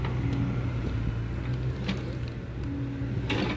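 Caterpillar E70B excavator's diesel engine running steadily under load while it digs, with a short harsh scraping burst about three and a half seconds in as the bucket works the dirt.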